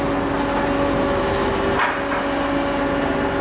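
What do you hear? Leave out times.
Offshore vessel's heavy-lift crane machinery running steadily as it lifts a suspended load: a loud mechanical drone with several steady humming tones that drop in and out.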